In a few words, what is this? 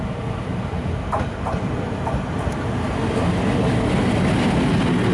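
freight train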